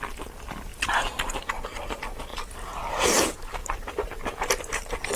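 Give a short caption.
Close-miked eating of saucy spicy noodles: wet chewing and clicking mouth sounds throughout, broken by several louder slurps as noodles are drawn into the mouth. A faint low hum lies underneath.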